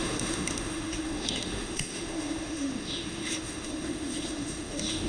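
Small metal clicks and scrapes of a cheap Zippo-style slim lighter's lid being forced shut, with a sharp click about one and a half seconds in and another at the very end. The lid and hinge have warped from the heat of cooking, so the lid closes only badly.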